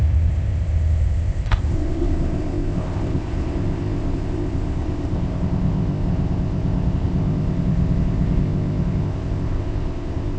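Turbocharged big-cam engine of an S10 pickup running, heard from inside the cab. About one and a half seconds in there is a click and a steady whine joins the engine; later the engine pitch rises as the truck accelerates, then falls as it lets off.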